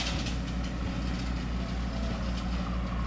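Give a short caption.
Compact tractor engine running steadily with a low, even pulse.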